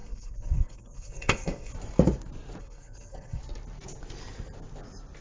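A few light taps and knocks from handling a spice jar and spoon over a metal pot of raw chicken, with faint rustling between them.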